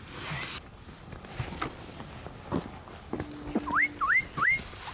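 A person whistling three quick, loud rising whistles in succession in the second half. Before them come rustling and a few sharp clicks or snaps.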